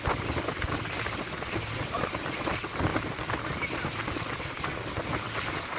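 Small speedboat under way: its engine running steadily under a constant rush of water and wind noise.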